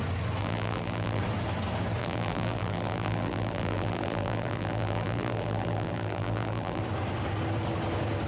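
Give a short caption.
Engines of two drag cars, a Chevelle and an early Chevy II Nova, idling loud and steady while staged at the starting line.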